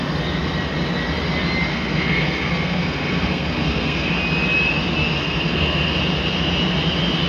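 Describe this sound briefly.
Model Union Pacific gas-turbine locomotive #18's sound unit playing its turbine whine, which rises slowly and steadily in pitch as it throttles up, over a steady low hum.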